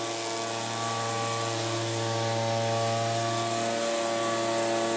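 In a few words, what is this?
motor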